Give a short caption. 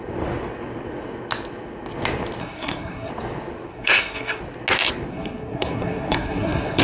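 LEGO Technic plastic pieces clicking and clattering as they are handled and pressed together.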